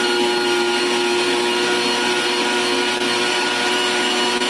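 Electric food grinder's motor running with a steady whine, its auger forcing soft cooked potatoes through the blade as they are pushed down the hopper to rice them.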